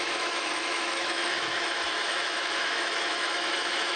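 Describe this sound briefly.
Monarch Model K metal lathe running under power while a cutting tool, fed in by hand, turns a shoulder into a steel arbor. The sound is steady and unchanging: an even hiss of cutting with a few held tones from the machine.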